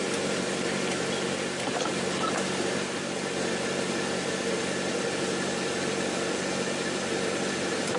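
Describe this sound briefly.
Steady hum of a vehicle engine idling, with four brief louder bursts of noise spread through it.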